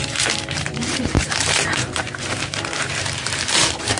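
Gift packaging crinkled and rustled by hand as it is opened: a run of sharp crackling rustles, loudest about one and a half seconds in and again near the end.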